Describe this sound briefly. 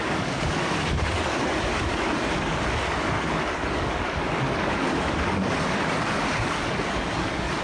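Rough sea: waves surging and washing in along the shore.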